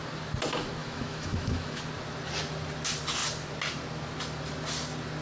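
Several short clicks and knocks of PVC pipes and a bar clamp being handled against a wooden frame, over a steady low hum.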